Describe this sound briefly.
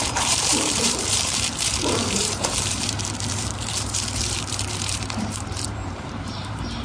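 Hands unwrapping and crumpling crinkly metallic foil wrapping.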